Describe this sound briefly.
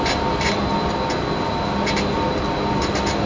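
Steady rumble and hum of a vehicle driving slowly through a rock tunnel, with scattered light clicks and rattles.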